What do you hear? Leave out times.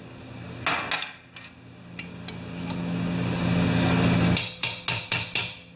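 Brass-headed hammer tapping on a Homelite C51 chainsaw's engine housing to drive its parts apart without tearing the gasket. The sharp taps come in groups.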